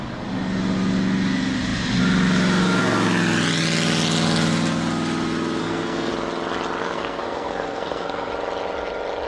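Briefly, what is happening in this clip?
1934 Alfa Romeo P3 Tipo B's supercharged 3.2-litre straight-eight engine accelerating hard. Its pitch rises in long pulls, with short breaks between them.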